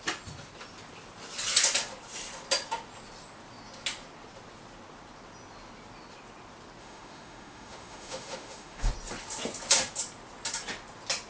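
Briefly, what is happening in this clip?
Wooden scaffold boards and metal bar clamps being handled: a dozen or so separate knocks and clatters of wood and metal, one with a brief metallic ring.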